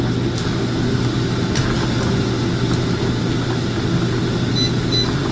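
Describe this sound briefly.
A metal ladle stirring simmering soup in a metal pot, giving a few light clicks against the pot, over a steady low hum.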